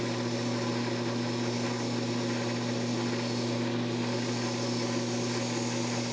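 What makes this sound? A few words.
wood lathe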